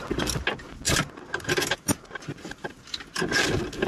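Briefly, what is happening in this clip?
Hand tools and loosened parts clinking and knocking against metal brackets and plastic trim under a Land Rover Discovery 2's dashboard.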